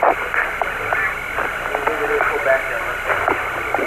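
Hiss of the Apollo air-to-ground radio channel between transmissions, with scattered short clicks and a couple of faint, brief voice fragments.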